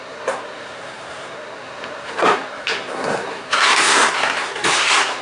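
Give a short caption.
Hands rummaging in a cardboard shipping box.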